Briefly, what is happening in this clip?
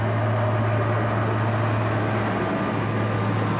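A road vehicle passing by.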